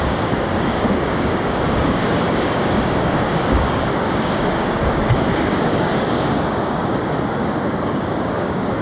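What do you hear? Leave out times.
Rushing whitewater of a river rapid, a steady loud wash of water.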